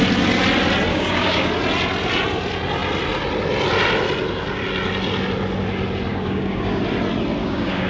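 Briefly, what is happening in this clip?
Engine and propeller of a Fokker Dr.I triplane replica running as it flies past overhead, at a steady pitch.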